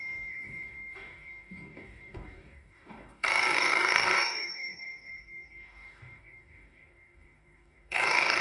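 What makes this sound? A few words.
bell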